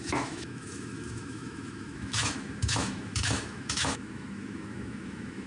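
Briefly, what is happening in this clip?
A chef's knife chopping through a folded thin egg omelette onto an end-grain wooden cutting board.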